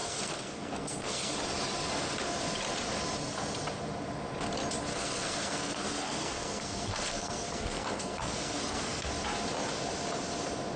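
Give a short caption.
Food-factory production-line machinery running: a steady hiss and hum with a tone that cuts in and out, and irregular sharp clicks and clacks.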